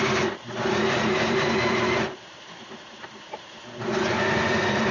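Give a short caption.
Electric sewing machine running faintly in six separate spurts, zigzag-stitching along the edge of a layered fleece-and-flannel hammock.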